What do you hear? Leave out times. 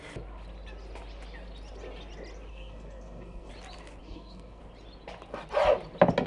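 Short knocks and clatter of kitchen utensils against a wooden board and bowls, in three brief clusters over a faint steady background.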